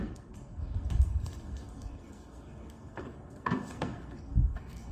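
Kitchen work noises: irregular light clicks and knocks of utensils and dishes being handled, with a couple of soft low thuds.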